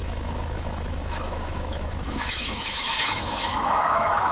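Car driving at speed, with wind and road noise rushing over an outside-mounted camera: a low steady drone at first, then a louder hiss from about halfway through.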